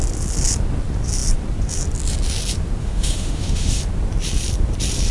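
Yunost double-edge safety razor scraping through several days' stubble under shaving lather, in a quick series of short strokes, about ten of them.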